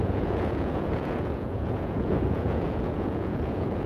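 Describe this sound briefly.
Wind buffeting the microphone, over the steady low running of the International 7600 dump truck's diesel engine.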